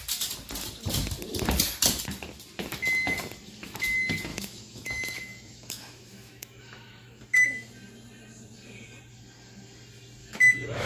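Clicks and knocks of footsteps and handling, then an electric range's control panel beeping five times as it is set, the last two beeps louder. Just after the last beep, a steady fan-like rushing noise starts.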